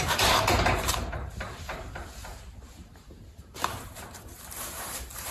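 Foil-faced rigid foam insulation board rustling and scraping against a steel garage door panel as it is pushed into place. It goes quieter after about a second and a half, with a single sharp click about three and a half seconds in.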